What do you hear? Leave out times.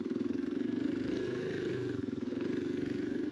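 Dirt bike engine running under way, its pitch rising and falling as the throttle is opened and eased off.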